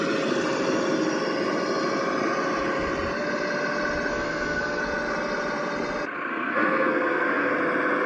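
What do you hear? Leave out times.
Simulated engine sound from a Sense Innovations ESS Dual Plus sound unit, played through the speakers of a Traxxas TRX4 RC crawler, revving up and down as the truck crawls.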